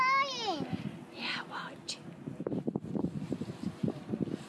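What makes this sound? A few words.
voice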